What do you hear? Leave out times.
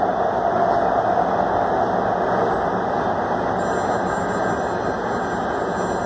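Metro Red Line subway train running through a tunnel, heard from inside the car: a steady, loud rumbling noise.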